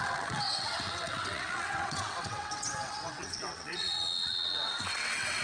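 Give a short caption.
A basketball bouncing on a hardwood gym floor during play, with indistinct voices of players and spectators calling out throughout. A few short high squeaks of sneakers on the floor.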